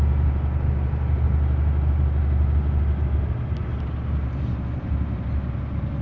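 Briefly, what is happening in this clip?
Engine and road noise of a moving vehicle heard from inside the cab.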